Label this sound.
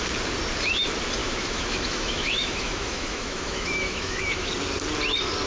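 bird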